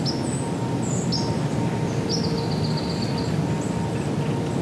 Soundscapes > Nature
Forest Ambience with Birds
Forest ambience outside with many bird calls Sound is my own, recorded on an iPhone 12
ambience, birds, forest, outdoors